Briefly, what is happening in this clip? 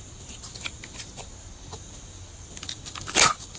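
Glossy slime being squeezed, pressed and pulled by hand, giving irregular sticky clicks and pops in clusters, with quieter stretches between them.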